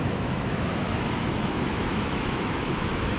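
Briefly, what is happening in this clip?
White-water river rapids rushing steadily over rocks.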